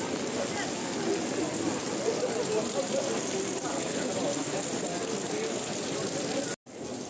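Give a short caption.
Crowd chatter: many people talking at once in a continuous babble, no single voice standing out, with a steady high hiss underneath.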